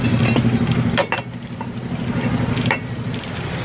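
A steady low motor hum that drops away about a second in, with two sharp metallic clinks, one as the hum drops and another near the three-second mark.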